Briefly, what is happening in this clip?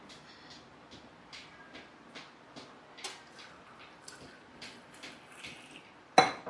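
Kitchen dishes and pots clattering as they are handled and set down: scattered light clinks.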